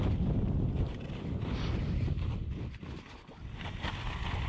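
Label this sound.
wind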